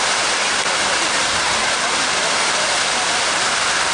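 Park fountain's water jets spraying and falling back into the pool: a steady hiss of splashing water.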